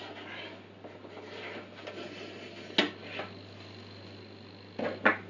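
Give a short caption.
Metallic clinks, knocks and clicks from hands working a bench drill press: the vise is shifted on the table and the drill chuck is turned by hand to change the bit.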